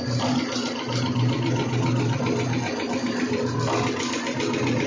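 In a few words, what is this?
embroidery machine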